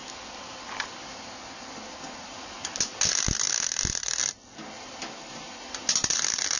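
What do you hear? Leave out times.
Wire-feed welder tack-welding sheet steel.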